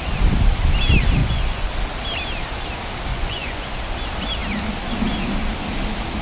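A flock of Eurasian wigeon, the drakes whistling: many short high whistles that rise then fall, coming every half second to a second, over a low rumble.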